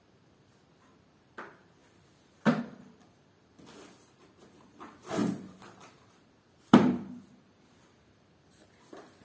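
Paperback books being set down one at a time onto other books laid out on the floor: a series of short knocks, the loudest about two and a half and six and a half seconds in, with lighter taps near the end.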